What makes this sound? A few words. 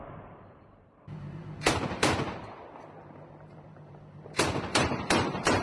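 gunfire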